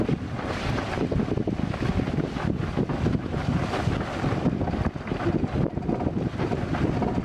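Wheeled dog-sled cart rolling and rattling over a gravel trail behind a running sled-dog team, with steady wind buffeting on the microphone.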